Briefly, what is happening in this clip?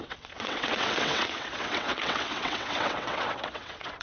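A spade chopping into and turning a cob mix of coarse building sand, clay and straw in a wheelbarrow.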